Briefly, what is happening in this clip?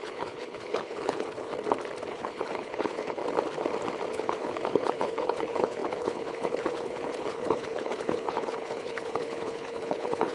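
Steady motor hum at an even pitch, with gravel and small stones crackling irregularly under the wheels of a vehicle rolling along a rocky dirt road.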